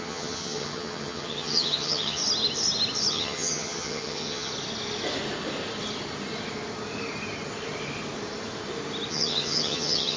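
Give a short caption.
Didgeridoo playing a steady drone, with four bursts of high, rapid, cricket-like chirping trills over it and a couple of sharp knocks.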